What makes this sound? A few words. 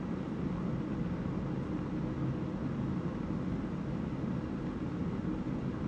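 rumble and clicks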